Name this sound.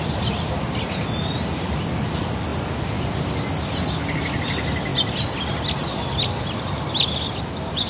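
birds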